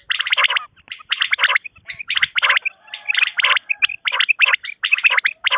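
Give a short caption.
Common quail (batair) calls from a recorded hunting lure track.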